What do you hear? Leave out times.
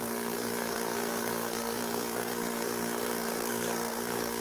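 Model aircraft engines running on a test stand with propellers.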